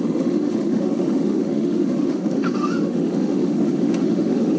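Steady roar of an Airbus A320-family airliner's cabin during the climb after takeoff: jet engine and airflow noise with a faint steady hum. About two and a half seconds in, a short high sound glides up and down over it, and there is a single click near the end.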